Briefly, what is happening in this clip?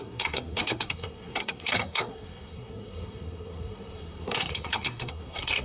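A wrench clicking and clinking against the steel pilot-line hose fittings on an excavator's hydraulic valve bank as the fittings are worked loose, in short runs of quick metallic clicks.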